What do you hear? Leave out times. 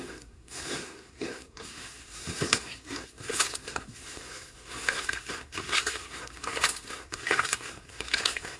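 Thick, fluffy "tofu-dregs" slime squeezed, pressed and torn apart by hand, giving crackling, squelching pops.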